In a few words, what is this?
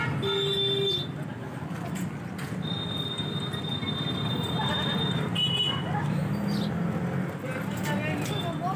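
street traffic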